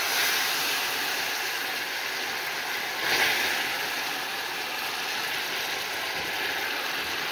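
Hot water poured into freshly melted caramelized sugar in an aluminium pudding mold, the caramel sizzling and boiling hard as a steady hiss, briefly louder about three seconds in as more water goes in.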